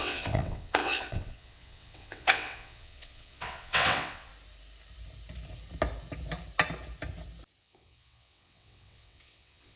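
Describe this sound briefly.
Diced onion sizzling in a stainless-steel saucepan, with a wooden spoon scraping and knocking against the pan as it is stirred.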